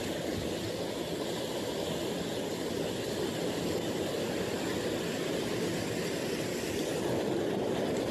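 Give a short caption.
Sea surf washing and breaking over rocks.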